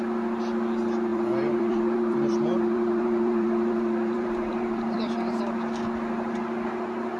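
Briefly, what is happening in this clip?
A faint, steady two-note hum.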